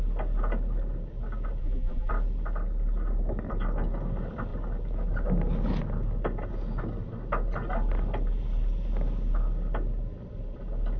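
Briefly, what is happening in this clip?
Water rushing and splashing along the hull of a sailing yacht under way under sail, with irregular short splashes over a steady low rumble of wind on the microphone.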